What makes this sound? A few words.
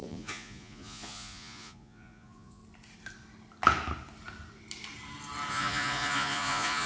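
electric toothbrush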